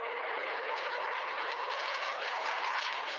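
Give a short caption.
Eurofighter Typhoon's twin jet engines in afterburner, a loud steady roar as it flies overhead.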